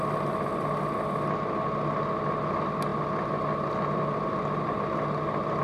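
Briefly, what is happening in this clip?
Milling machine spindle running at a steady speed: a constant hum with a fixed high whine.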